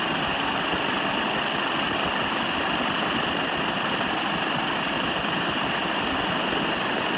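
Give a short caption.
Helicopter engine and rotor noise heard from on board the aircraft: a loud, steady drone with a constant whine on top, unchanging throughout.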